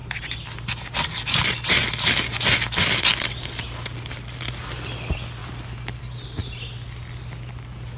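Ferrocerium rod scraped with its striker to throw sparks onto tinder: a quick run of about a dozen sharp scrapes starting about a second in and lasting a little over two seconds, then quieter.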